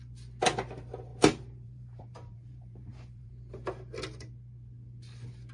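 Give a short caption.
Handling noises at an HP LaserJet 1022 laser printer: paper rustling and sharp plastic clicks and knocks from the paper tray and front cover.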